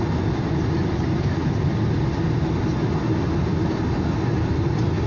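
Steady, loud cabin rumble inside a Boeing 747-400 airliner descending on its landing approach, heaviest in the low range, with no changes or separate events.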